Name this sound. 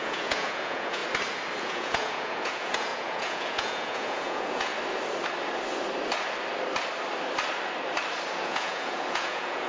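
forging hammer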